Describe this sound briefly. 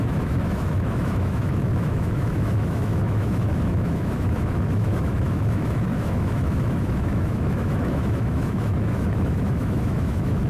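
Popocatépetl's explosive eruption heard as a loud, deep, steady rumble that never lets up while the ash column rises.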